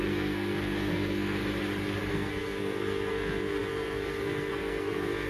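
Brandt front-loading washing machine running with towels in the drum, its motor and turning drum giving a steady mechanical hum; a higher hum tone joins about two and a half seconds in.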